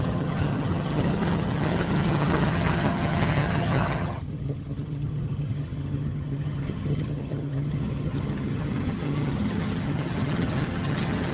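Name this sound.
combine harvester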